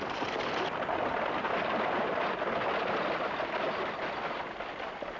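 Several horses' hooves on a dirt street, with a horse-drawn buggy's wheels, as riders set off together: a dense, crowded clatter that fades slowly toward the end.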